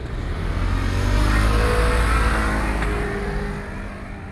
鹽埕區南端里, Kaohsiung City - walking
Walking through the park and parking, Birds singing, Morning park
Yancheng District, Kaohsiung City, Taiwan, 14 May 2014, 06:21